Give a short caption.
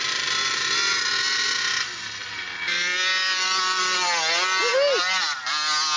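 Small two-stroke 49cc engines of 1/5-scale gas RC monster trucks revving up and easing off again and again as the trucks are driven, the pitch rising and falling with the throttle. One of the engines is new and still being broken in.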